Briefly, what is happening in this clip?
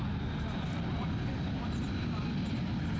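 Shockwave jet truck's three afterburning jet engines running at full power during a high-speed run.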